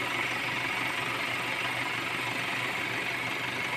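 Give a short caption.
Kia Sportage CRDi's common-rail diesel engine idling steadily.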